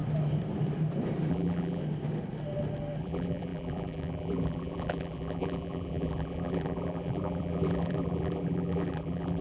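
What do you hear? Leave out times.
Steady running noise inside the passenger cabin of a JR Kyushu 883 series electric limited express travelling at speed: an even rumble of wheels on the rails.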